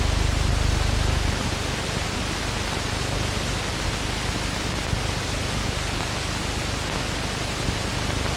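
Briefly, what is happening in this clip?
Steady hiss of an old film soundtrack, with a low rumble underneath that swells and fades in stretches.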